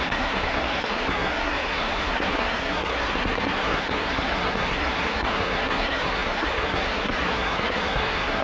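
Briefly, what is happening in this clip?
Steady hiss of a recording tape with no programme on it, with scattered faint clicks and pops at irregular moments.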